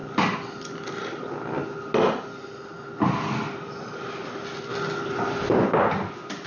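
Hard knocks and clatters of a small aluminium-frame CNC machine being handled and shifted on a wooden tabletop: five separate knocks, the last two close together near the end.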